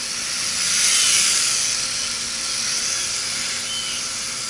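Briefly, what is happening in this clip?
Small quadcopter's motors and propellers whirring with a high hiss that swells louder several times as it flies past close by.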